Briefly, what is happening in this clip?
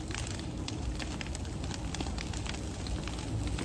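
Sacred bonfire of burning hitakigushi prayer sticks and straw: a steady rush of flame with frequent sharp crackles and pops.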